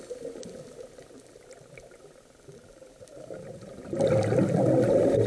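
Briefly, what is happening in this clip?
Scuba regulator exhaust bubbles from a diver breathing out underwater, heard through the camera housing as a rush of bubbling.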